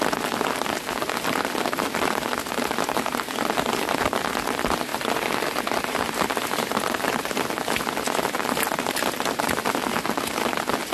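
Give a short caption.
Steady rain pattering, a dense run of small drop ticks over an even hiss.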